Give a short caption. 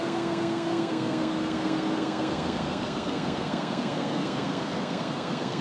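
Waterfall and the white-water river below it rushing with a steady, even roar.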